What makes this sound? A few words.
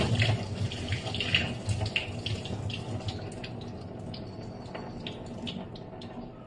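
water splashing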